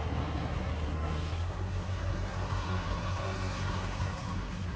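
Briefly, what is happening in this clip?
Vintage farm tractors driving past one after another, their engines running with a steady low chug. The engine note changes several times as one tractor passes and the next one comes up.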